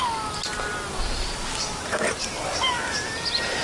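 A few faint animal calls, each rising then falling in pitch, with a couple of light clicks from the just-opened aluminium beer can being handled.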